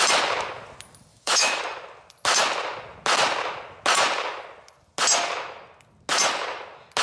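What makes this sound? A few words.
pistol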